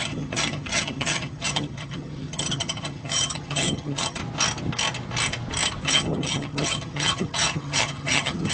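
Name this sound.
ratchet wrench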